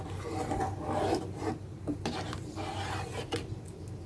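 A spatula stirring chicken curry gravy in a pan, scraping and rubbing against the pan in two rasping bouts, the second ending in a light tap.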